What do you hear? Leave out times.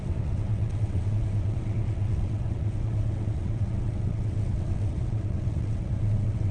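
Peterbilt 579 semi truck's diesel engine droning steadily at cruise.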